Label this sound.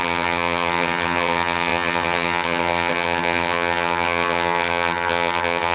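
pistol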